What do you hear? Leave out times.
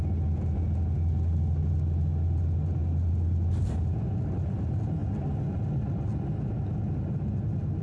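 Cabin noise of a Boeing 747 at takeoff thrust, heard from a window seat over the wing: a deep, steady engine roar.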